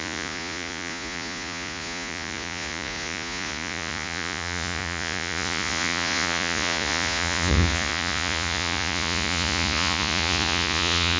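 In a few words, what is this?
timer, air bike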